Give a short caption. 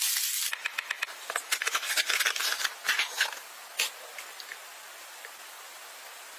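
A run of short household cleaning sounds: several hissing spray bursts, with sharp clicks, taps and rubbing between them.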